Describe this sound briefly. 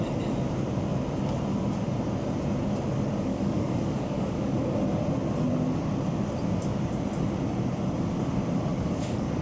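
Steady cabin noise inside a Boeing 787-9 on approach, heard from a window seat beside the wing: the drone of its GEnx-1B turbofan engines and the rush of air over the fuselage, unchanging throughout.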